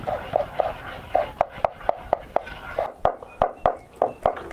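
Kitchen knife chopping green herbs on a wooden cutting board: a steady run of quick strikes, about three or four a second, growing sharper and louder about two and a half seconds in.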